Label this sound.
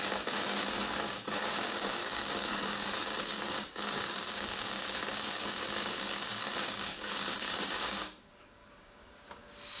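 angle grinder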